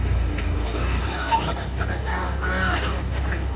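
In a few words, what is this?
goose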